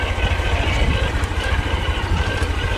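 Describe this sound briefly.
Honda SP 125's single-cylinder 124 cc engine running steadily at low speed as the motorcycle is ridden over a rough dirt track.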